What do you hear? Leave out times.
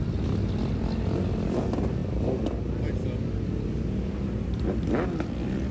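Car engines at a street car meet.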